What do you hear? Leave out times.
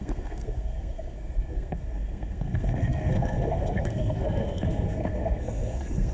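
Muffled underwater rumble and gurgling picked up by a camera in its waterproof housing, with the swelling and fading bubble noise of a scuba diver breathing through a regulator.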